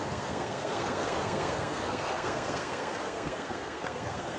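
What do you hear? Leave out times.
Small sea waves washing and breaking over shallow, weed-covered rocks, a steady surf wash that swells and eases gently, with wind buffeting the microphone.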